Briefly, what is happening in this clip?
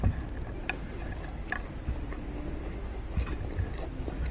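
A person chewing and eating with her hands close to the microphone: soft mouth noises with scattered small clicks and smacks.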